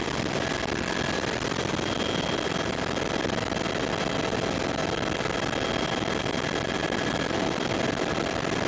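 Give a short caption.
Loud, steady cabin noise of a Bell 412 helicopter in flight: its twin turboshaft engines and rotors make a dense, even rush with a few faint, steady whines above it.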